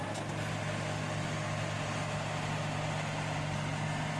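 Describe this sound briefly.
Caterpillar 953B track loader's diesel engine running at a steady low speed, its note unchanging.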